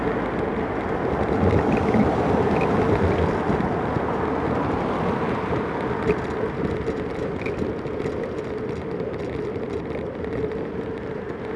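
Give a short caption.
Noise of a bicycle ride along a town road: a steady hum with rushing air on the microphone, and car traffic passing alongside, louder at moments.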